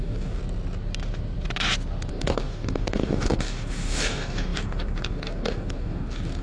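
Steady low hum with scattered sharp clicks and short rustles; a cluster of clicks about two to three seconds in is the loudest.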